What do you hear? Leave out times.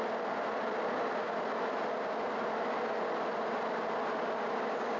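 MTR metro train running at speed through a tunnel, heard from inside the car: a loud, steady running noise of wheels on rail and motors, with a constant drone of held pitches that does not change.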